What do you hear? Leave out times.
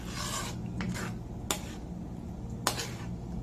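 A spoon stirring a creamy potato mixture in a metal pan, scraping and tapping against the pan's side.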